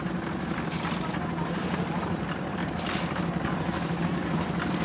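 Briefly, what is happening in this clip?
Engine-driven drum concrete mixer running steadily as it churns concrete, with a few scrapes of shovels in sand and gravel.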